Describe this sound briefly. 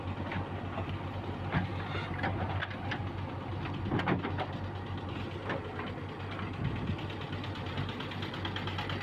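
JCB 3DX backhoe loader's diesel engine running steadily under load as the backhoe bucket digs around and grips a tree stump, with scraping and knocking of the bucket in soil and stones.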